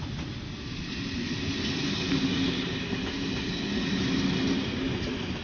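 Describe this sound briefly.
Express train's blue-and-white passenger coaches rolling past at close range: a steady rumble of wheels on rail.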